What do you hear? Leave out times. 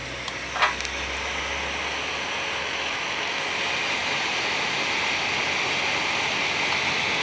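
Plastic clicks and knocks from a Kodak Carousel slide tray being handled and seated on a slide projector, scattered sharp clicks over a steady hiss.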